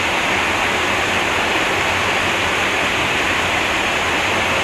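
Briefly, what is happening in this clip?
Stream water rushing steadily over stones.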